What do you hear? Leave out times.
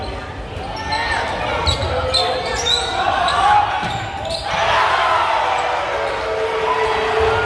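A basketball being dribbled on a gym floor during play, its low bounces repeating under the talk and shouts of spectators in a large gym.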